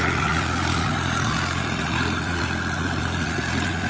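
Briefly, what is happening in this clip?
Massey Ferguson 245 DI tractor's three-cylinder diesel engine running steadily under load while its cage wheels puddle a flooded paddy field.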